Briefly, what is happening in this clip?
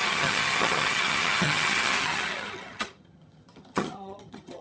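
A food processor motor spins its S blade through frozen cherries to make sorbet.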